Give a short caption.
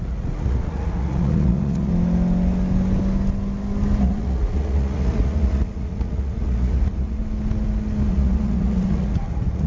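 Lotus Elise's four-cylinder engine heard from inside the cabin while lapping a track.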